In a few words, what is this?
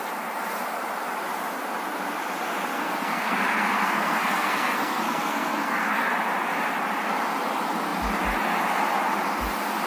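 traffic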